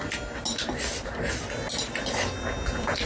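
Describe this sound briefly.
Metal chopsticks clinking and tapping against a glass bowl as stir-fried instant noodles are lifted out, with a wooden spoon alongside.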